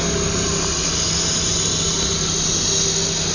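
Doosan 4.5-ton forklift's engine running at a steady speed, heard from inside the cab, a constant drone with a steady hum that settles in about a third of half a second in.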